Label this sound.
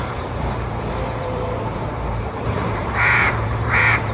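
crow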